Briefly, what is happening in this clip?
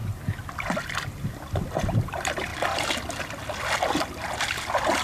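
A large dog wading through shallow pond water, its legs splashing and sloshing irregularly.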